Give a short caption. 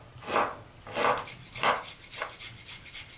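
Kitchen knife chopping greens and garlic on a wooden cutting board.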